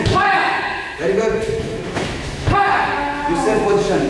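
Two heavy thuds of taekwondo strikes landing, about a third of a second in and again just before three seconds, among shouted voices and a sharp 'ha'.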